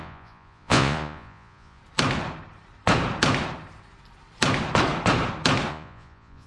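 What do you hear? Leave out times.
Handgun shots in an indoor shooting range, several dozen over the stretch, fired singly and in quick pairs and strings, each with a short echoing tail off the range walls.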